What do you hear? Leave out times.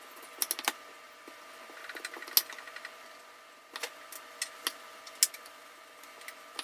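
Kitchen knife chopping a peeled sweet potato on a wooden cutting board.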